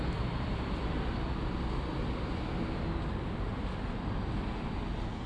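Street ambience: a steady, even rumble of road traffic on a busy avenue.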